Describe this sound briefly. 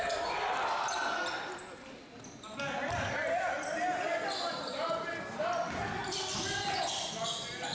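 Basketball game in a reverberant gym: players' and spectators' voices with the ball bouncing on the hardwood.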